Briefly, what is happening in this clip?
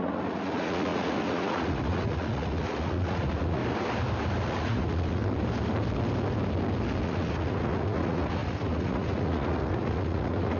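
Mil Mi-26 heavy-lift helicopter's rotor and turbine engines heard close by during its landing: a steady low rumble under a broad rushing noise, with wind buffeting the microphone. It starts abruptly and holds steady.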